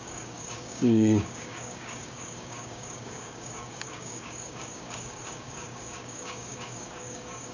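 Insects chirping in a steady, rapid, high-pitched pulsing trill.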